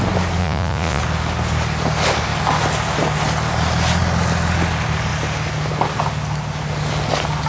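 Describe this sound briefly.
An engine running steadily at a low hum.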